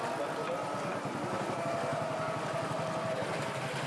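An engine idling steadily, with a rapid, even pulse.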